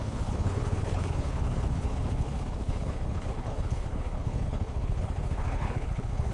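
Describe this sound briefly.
Motorcycle engine running at low riding speed, heard from the rider's own bike.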